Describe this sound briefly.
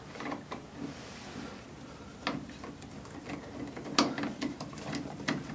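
Phillips screwdriver turning a screw out of the plastic handle insert on a Moen single-handle shower valve: irregular small clicks and scrapes of metal on the screw head and plastic.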